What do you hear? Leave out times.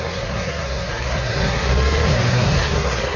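A car engine idling.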